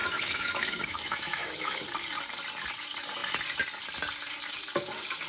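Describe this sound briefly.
Hot oil sizzling steadily in a wok where pieces of boiled chicken are deep-frying, with a few clicks.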